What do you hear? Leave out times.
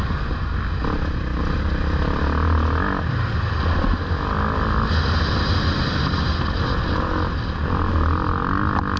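Motocross motorcycle engines revving, loud and continuous, their pitch rising and falling.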